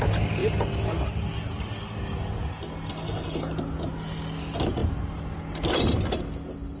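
Thick rubber bungee-cord loops being levered over the steel pegs of an Auster's undercarriage leg: small knocks and scrapes of the tool and gear, with a sharp clunk about six seconds in. A steady low mechanical hum runs underneath.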